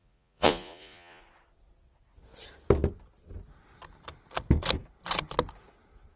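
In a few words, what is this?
rifle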